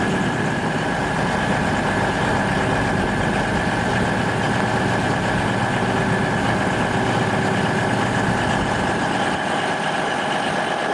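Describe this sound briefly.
A train standing at the platform with its engine or traction equipment running steadily, with several held tones.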